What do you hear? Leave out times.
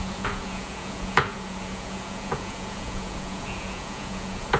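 Hot oil sizzling in a wok around frying eggplant pieces.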